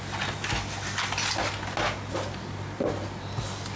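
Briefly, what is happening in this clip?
Irregular sharp clicks and taps of hard plastic as a clear multi-disc Blu-ray case is opened and its discs are handled and pressed on their hubs, over a low steady hum.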